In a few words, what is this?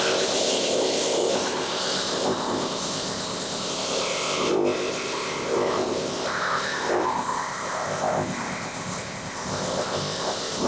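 pressure washer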